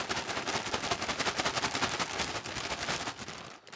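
Foil chip bag shaken hard upside down, a rapid crinkling rattle of the bag and the chips inside, stopping suddenly a little before the end.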